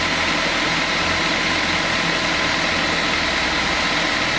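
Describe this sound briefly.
Band sawmill running steadily, its blade and drive making a constant mechanical noise with a steady high whine.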